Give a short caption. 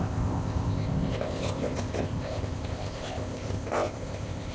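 Radio-controlled 2WD truck running on dirt and gravel.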